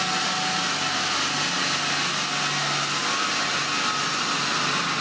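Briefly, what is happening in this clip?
Subaru Impreza WRX's turbocharged flat-four running at a steady speed on a chassis dynamometer, its wheels turning the rollers. The result is a loud, even whirring and rushing noise that holds without revving up or down.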